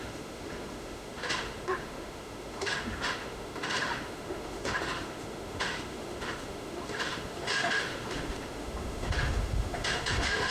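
Irregular sharp clicks and taps, roughly one every second, with a quick run of several near the end.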